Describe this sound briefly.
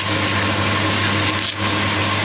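Steady mechanical hum with a constant hiss, broken by a few soft clicks and taps.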